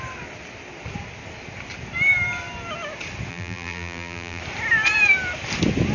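Stray cats meowing, about four separate meows that each rise and then fall in pitch: hungry cats begging at feeding time.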